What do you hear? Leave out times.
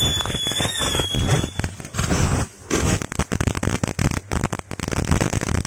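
Thunder Comet crackling fountain fireworks spraying sparks, with dense rapid crackling pops throughout.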